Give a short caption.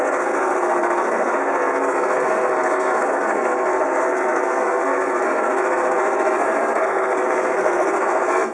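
Repsol Honda MotoGP bike's V4 racing engine running steadily at raised revs.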